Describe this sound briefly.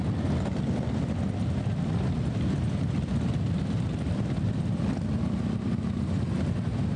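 A line of motorcycles, large touring cruisers and a Honda among them, running at low speed as they ride slowly past one after another: a steady, loud, low engine sound.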